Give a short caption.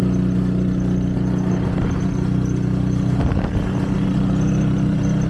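Small motorcycle engine of a motor tricycle running steadily under way, heard from inside the passenger cab.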